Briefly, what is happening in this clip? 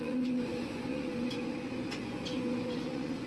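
Excavator at work: a steady engine drone with a wavering hum, over scraping and a few sharp clicks.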